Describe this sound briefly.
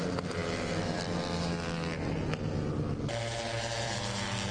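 Racing motorcycle engines at high revs on the circuit, their pitch rising and falling again and again as the bikes pass and shift, over a steady low drone.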